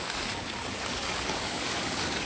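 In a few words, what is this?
pool fountain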